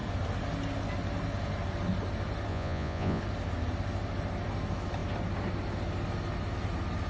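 Heavy diesel engine running steadily with a low, even rumble, with a couple of brief louder knocks about two and three seconds in.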